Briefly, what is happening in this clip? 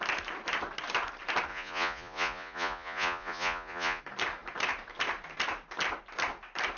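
Applause.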